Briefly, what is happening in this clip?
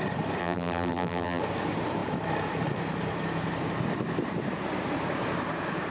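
Waterside ambience: a steady low engine hum with wind on the microphone and water washing against the embankment.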